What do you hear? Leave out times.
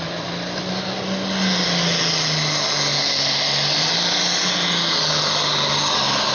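John Deere super farm pulling tractor's diesel engine under full load on a pull.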